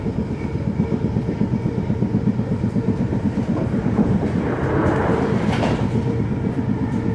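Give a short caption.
Running noise heard from inside a Siemens Nexas electric suburban train.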